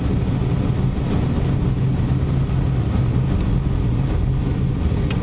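Steady rush of airflow around a light aircraft's cockpit as it glides with the engine shut down and the propeller stopped, with a constant low hum underneath.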